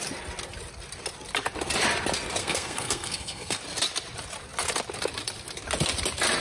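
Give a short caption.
Steel armor and weapons clashing in a multi-fighter armored melee: many irregular, sharp metal knocks and clanks of axe and sword blows on helmets, plate and shields, along with armored bodies grappling against each other.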